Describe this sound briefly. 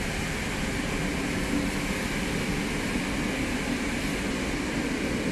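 Inside a carriage of a Moscow metro 81-765/766/767 train under way between stations: a steady running noise of wheels on rail and the car's running gear.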